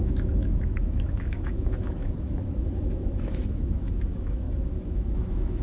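Steady low rumble with a constant hum running through it, and faint scattered clicks on top.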